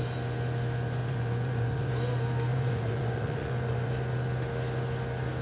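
British Seagull two-stroke outboard motor running steadily at constant speed, a low even hum with no change in pitch.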